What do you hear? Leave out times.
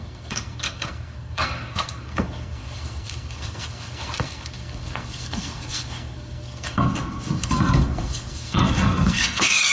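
Power tool driving fasteners in three short bursts, its motor whine wavering.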